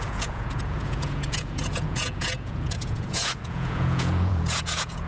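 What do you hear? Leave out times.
Steel blade of a long-handled edging spade cutting and scraping packed dirt and overgrown turf along concrete steps and a walk, in many quick, rough strokes.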